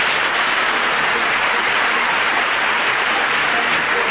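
Studio audience applauding steadily, the clapping starting abruptly and holding at an even level.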